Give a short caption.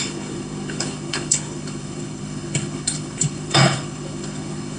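Ceramic plates and a steel spoon clinking and knocking as they are handled and set down.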